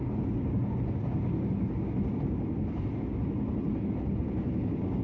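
Steady rumble of a moving passenger train, heard from inside one of the KA 80 Bangunkarta's 1996-built coaches as it runs along the rails.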